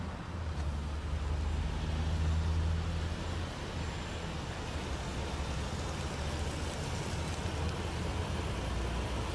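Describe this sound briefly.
Steady low drone of motor vehicle engines with road-traffic noise.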